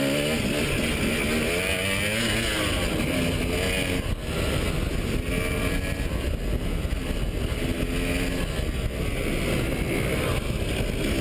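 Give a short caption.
KTM 300 two-stroke dirt bike engine under hard riding.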